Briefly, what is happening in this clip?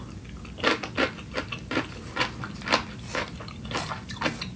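Mouth sounds of someone eating noodles: chewing and biting, with many small wet clicks.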